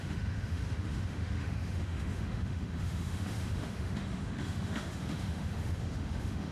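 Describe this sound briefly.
Freight train cars (tank car, flatcar and covered hoppers) rolling past, a steady heavy rumble with the wheels clicking over rail joints.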